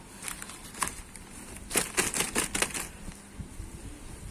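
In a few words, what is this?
plastic bag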